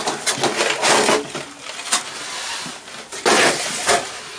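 Clear plastic packaging cover being pulled off a toy box's moulded tray, crackling and rustling, with two louder crackles about a second in and about three and a half seconds in.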